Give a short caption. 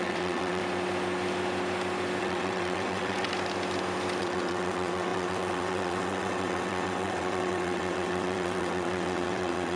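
Tractor-driven wood chipper running with a steady hum while scrub branches fed in by a crane grapple crack and splinter as they are chipped.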